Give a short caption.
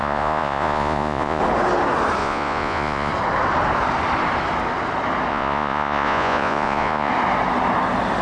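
Steady motorway traffic, with tyre noise and lorry engines swelling and fading as vehicles pass.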